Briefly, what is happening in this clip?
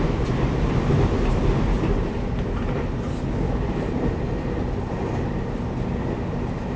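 Cabin noise of a Taiwan Railways EMU800 electric train running at speed.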